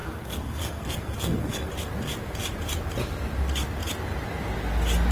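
Small brush scrubbing between the chambers of a Smith & Wesson revolver's stainless steel cylinder, brushing residue out of the gaps: a faint, irregular series of short scratchy strokes, a few a second.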